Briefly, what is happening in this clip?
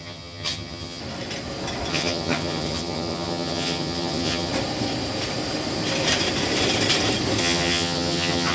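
Articulated low-floor tram passing close by: the rolling noise of steel wheels on rails builds up, with wheels clicking over rail joints and a steady high whine.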